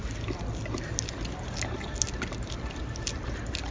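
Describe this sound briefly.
Dog licking peanut butter from a small cup: a run of quick, irregular wet smacking clicks.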